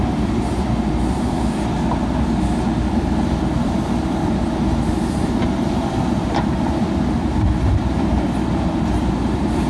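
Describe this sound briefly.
JCB 3DX Super backhoe loader's diesel engine running steadily under load as the backhoe bucket digs into dry, stony soil.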